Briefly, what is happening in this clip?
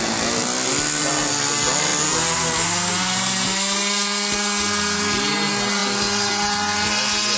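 The engine of a radio-controlled model Cessna running on the ground at a steady speed.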